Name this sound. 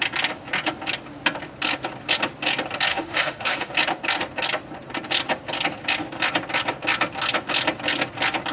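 ratchet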